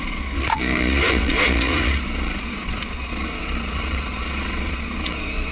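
Enduro dirt bike engine running under the rider, revving up and down in short bursts of throttle between about a half and two seconds in, then running steadily. Two sharp knocks, one right at the start and a louder one just under half a second in, as the bike rides over the rough trail.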